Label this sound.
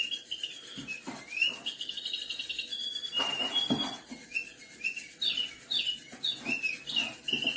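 bird chirp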